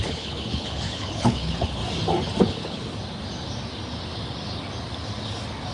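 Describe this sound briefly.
Steady outdoor city ambience: a low hum of distant traffic with a faint high hiss.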